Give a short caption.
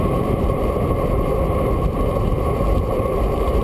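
Steady, loud rushing of wind on a bicycle's handlebar-mounted action camera as the road bike rolls along at speed, with a constant drone underneath.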